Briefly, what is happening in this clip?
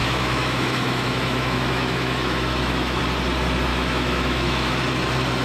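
Weichai WP6B144 diesel engine running steadily under load, driving a 30-inch axial-flow pump, with water rushing from the pump outlet.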